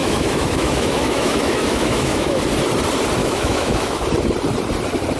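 Beach ambience: steady surf noise with wind buffeting the microphone. It cuts off suddenly to silence just before the end.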